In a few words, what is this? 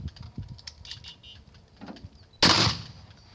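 shotgun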